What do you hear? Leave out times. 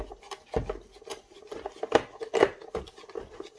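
Screws being driven by hand into the plastic housing of an electric chainsaw: a run of irregular small clicks and scraping.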